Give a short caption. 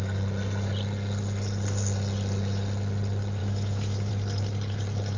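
A steady low machine drone at constant pitch, with faint short bird chirps scattered over it.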